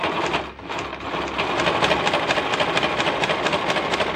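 Brother Pacesetter electric sewing machine stitching through cloth at a steady fast speed, with a rapid, even clatter of needle strokes. It starts up at once, eases off briefly about half a second in, then runs on evenly.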